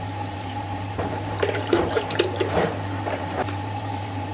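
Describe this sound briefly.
Spin mop being dunked and swished in a bucket of soapy water, with irregular sloshing and splashing over a steady low hum.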